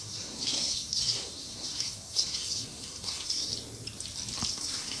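Spatula stirring instant noodles and mutton in a frying pan: faint scraping and sizzling in uneven strokes.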